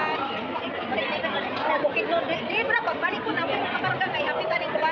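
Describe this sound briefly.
Casual chatter of several people talking over one another, with no pause.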